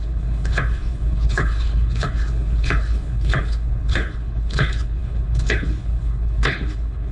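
Kitchen knife chopping small cucumbers on a wooden cutting board, dicing them with steady, even strokes, about three every two seconds.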